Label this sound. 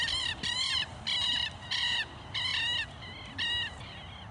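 animal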